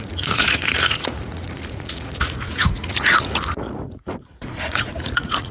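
Crispy Korean fried chicken being bitten into and chewed up close, a run of sharp crunches and crackles of the crust, briefly cutting out just past the middle.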